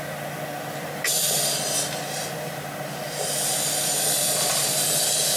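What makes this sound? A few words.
planchette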